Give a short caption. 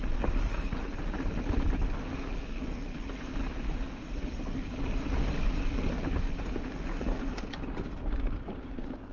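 Specialized Status 140 mountain bike riding down a dirt singletrack: tyres rolling over loose dirt and rocks, with small knocks and rattles from the bike over bumps, the noise rising and falling as the trail changes.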